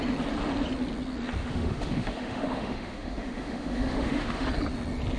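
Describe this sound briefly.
Mountain bike descending a dirt trail at speed, tyres rolling and rattling over the dirt with wind rushing over the camera microphone. A steady buzz runs underneath, with scattered small knocks from the bike over bumps.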